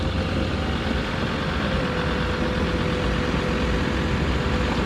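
Land Rover Defender 130 driving along a sandy dirt track, heard from inside the cab: a steady engine and tyre rumble with a faint constant whine above it.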